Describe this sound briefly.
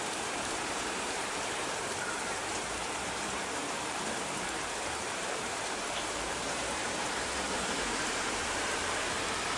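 Heavy rain.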